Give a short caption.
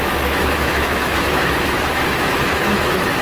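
Heavy rain falling on the glass and body of a parked car, a steady hiss.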